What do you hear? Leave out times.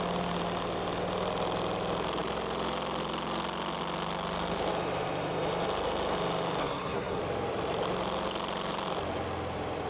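Car engine and tyre noise heard from inside the cabin while driving, with the engine note stepping up and down several times.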